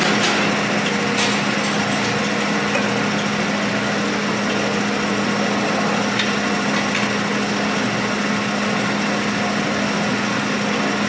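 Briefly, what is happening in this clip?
Metal-spinning lathe running steadily with a constant hum while a hand-levered spinning tool rubs against the rotating metal dome as it is formed.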